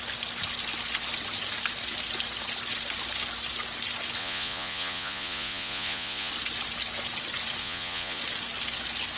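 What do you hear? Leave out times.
Water pouring and trickling steadily into a garden pond from a clay-pot spout and a rock waterfall, with raindrops falling on the pond surface as many small light ticks. A faint steady hum runs underneath.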